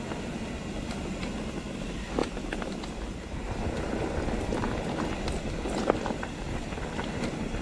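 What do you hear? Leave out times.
Mountain bike ridden over rough single track: a steady rumble of the tyres on the dirt.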